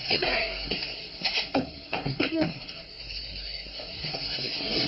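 A few light knocks and bumps of a chair being handled and set back in place, mostly in the first two and a half seconds, then quieter.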